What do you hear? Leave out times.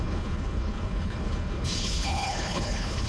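Fujikyuko Line electric train running, a steady rumble of wheels and running gear from on board.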